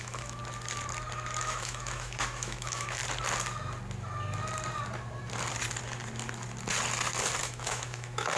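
Clear plastic packaging being crinkled and pulled open by hand, a tough wrapper around a T-shirt: a run of scattered crackles with a few sharper snaps.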